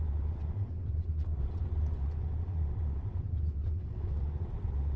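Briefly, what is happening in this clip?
Semi truck's diesel engine running with a steady low rumble, heard from inside the cab.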